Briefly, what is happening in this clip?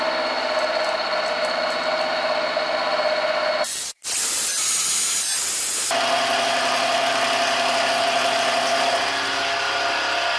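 Sieg X1 mini mill running, its cutter milling the top face of a solid steel block as the table is fed by hand: a steady motor whine over cutting noise.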